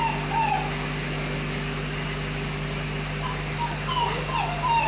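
White Swiss Shepherd dogs whimpering: short high whines that bend up and down, a couple near the start and several more toward the end, over a steady low hum.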